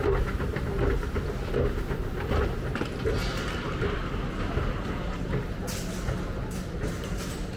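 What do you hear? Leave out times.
Escalator running: a steady mechanical rumble with a rapid clatter of the steps.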